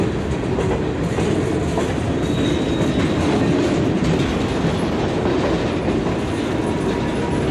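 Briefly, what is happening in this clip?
Freight train cars rolling past close by: a loud, steady rumble of steel wheels on the rails, with a few brief faint squeals from the wheels.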